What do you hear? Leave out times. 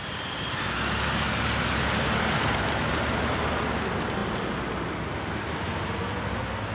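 Ford police sedan pulling out and driving away.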